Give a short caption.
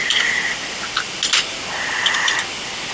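Computer keyboard being typed on: irregular runs of quick key clicks with short pauses between them.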